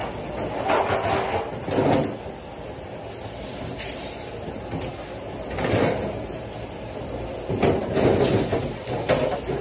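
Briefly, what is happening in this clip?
Dish station clatter: plastic food containers, metal pans and plastic dish racks knocking and sliding on a stainless steel counter in irregular clanks over a steady rush of background noise.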